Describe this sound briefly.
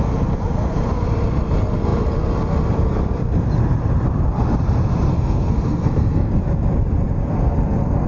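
Vehicle engine running with road and wind noise, heard from a moving vehicle. The noise is loud and steady.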